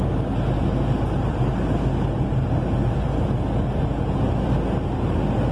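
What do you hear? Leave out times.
Truck running at cruising speed, heard from inside the cab on a wet highway: a steady low engine drone under the hiss of the tyres and road.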